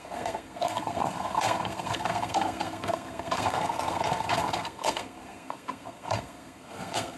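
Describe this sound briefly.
Hand tool turning and tightening the metal mounting bolts on a motorcycle's rear frame.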